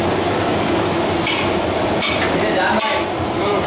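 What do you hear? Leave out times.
Steady hiss of a gas burner under a large aluminium pot of boiling, spiced water.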